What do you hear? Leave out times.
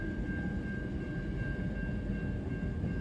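Freight train rolling through a level crossing: a continuous low rumble of wagons on the rails, with a steady high-pitched ringing tone above it.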